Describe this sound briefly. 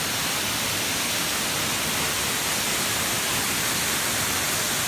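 Steady rush of Glen Ellis Falls, a tall waterfall running strong after heavy overnight rain.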